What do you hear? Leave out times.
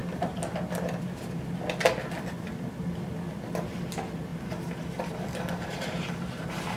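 Cardboard processor retail box being opened by gloved hands, its inner card tray slid out: rustling and scraping of card with a few sharp taps.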